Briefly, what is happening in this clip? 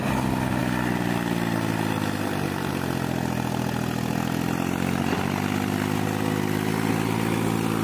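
A truck engine running.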